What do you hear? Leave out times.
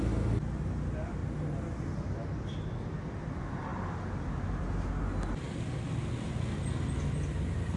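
Steady road traffic noise from passing vehicles.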